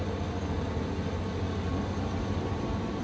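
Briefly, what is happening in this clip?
Kubota DC-60 combine harvester's diesel engine running steadily under load while the machine cuts and threshes lodged rice: a constant low drone with the clatter of its machinery.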